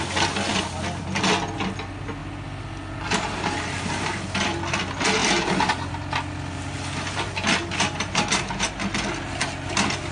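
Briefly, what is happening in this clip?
Mini excavator's engine running steadily, with repeated scraping and clattering as the bucket digs into soil and dry leaf litter.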